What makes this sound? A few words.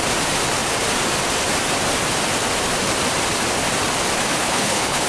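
waterfall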